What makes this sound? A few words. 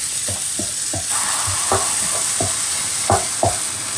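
frying pan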